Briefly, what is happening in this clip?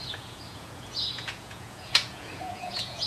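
Small birds chirping faintly now and then over a low steady hum.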